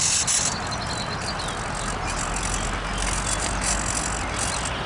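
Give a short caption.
Outdoor noise on a hand-held camera microphone: a steady hiss and low rumble typical of wind.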